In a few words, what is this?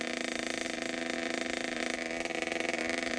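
dirt bike engine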